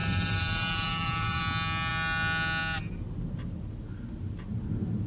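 Dash warning buzzer of a 1981 Chevrolet C10, sounding with the ignition switched on, buzzing steadily and then cutting off suddenly about three seconds in. Faint ticks about once a second follow.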